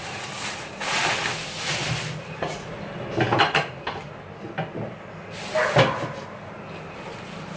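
A plastic bag rustling as a hand rummages in it, followed by a few sharp knocks and clatters of kitchen items being picked up and set down.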